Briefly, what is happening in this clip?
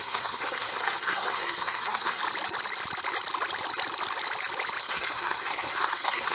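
Steady aquarium water sound: water trickling and bubbling continuously, with a fine crackle of small bubbles and no change in level.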